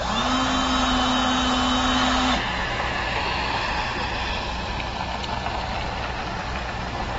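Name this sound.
cordless drill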